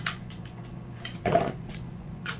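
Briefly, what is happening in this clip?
Light handling noises: a few scattered clicks and a brief rustle of hands working a clear plastic card case and trading cards.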